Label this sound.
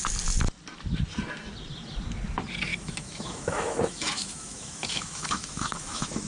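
sizzling food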